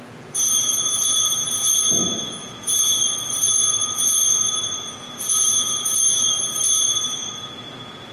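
Altar bells rung at the elevation of the host, marking the consecration: three shakes, each a quick cluster of about four strokes, with the ringing dying away near the end. A brief low thump about two seconds in.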